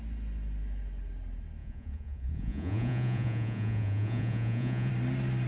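1979 BMW 320i (E21) engine on its first start: the starter cranks for about three seconds, then the engine catches, revs up and runs fast and steady.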